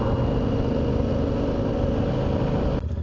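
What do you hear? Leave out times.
Yamaha Super Ténéré parallel-twin motorcycle ridden at town speed, engine running steadily under wind noise on the onboard microphone.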